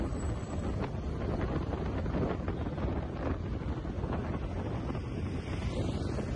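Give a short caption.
Loud, steady wind rumble buffeting the microphone of a camera moving along an open road.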